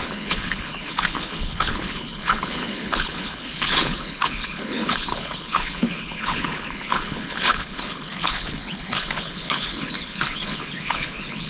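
Footsteps on a dirt and grass farm track, a sharp step sound about twice a second, over a steady high-pitched insect trill.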